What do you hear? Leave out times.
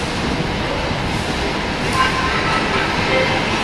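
ČKD class 730 'Ponorka' diesel locomotive running as it approaches along the track, a steady low rumble of engine and wheels that grows slightly louder.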